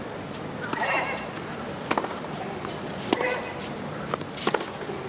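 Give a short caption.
Tennis rally on a hard court: about eight sharp racket strikes and ball bounces, with a short grunt from a player on some of the shots.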